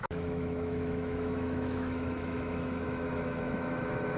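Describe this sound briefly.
Shallow sea water splashing and lapping around a wading Airedale terrier.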